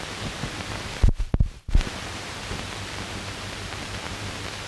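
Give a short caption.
Old film soundtrack noise.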